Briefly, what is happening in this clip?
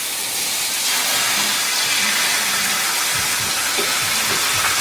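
Beaten egg sizzling as it is poured onto a hot electric flat-top griddle at 385°F, a steady high frying hiss.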